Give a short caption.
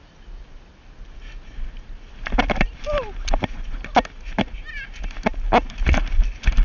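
Children's shouts and shrill calls during outdoor play.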